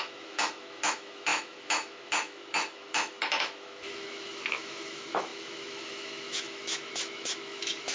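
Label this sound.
hammer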